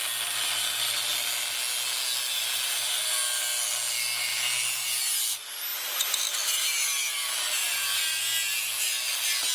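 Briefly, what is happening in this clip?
Angle grinder cutting across the steel shell of an air-conditioner fan motor.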